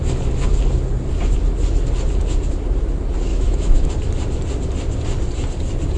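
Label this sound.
applicator scratching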